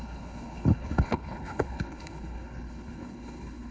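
Several quick clicks and knocks of a small diecast car being handled inside a plastic enclosed car-hauler trailer toy, bunched together about a second in, over a steady low hum.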